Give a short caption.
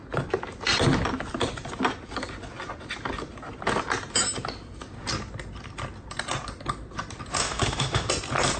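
Metal sockets and hand tools clicking and clinking against each other and the plastic tool case as loose pieces are handled and fitted back into their moulded slots. The clicks come irregularly, in busier bursts now and then.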